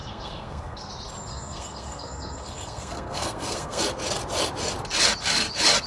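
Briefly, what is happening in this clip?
Bow saw cutting through a dead branch with fast, regular back-and-forth strokes, in two spells.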